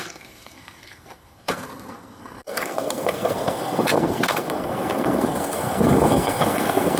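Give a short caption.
Skateboard wheels rolling on pavement, broken by repeated sharp snaps and clacks as the board is popped and lands on tricks.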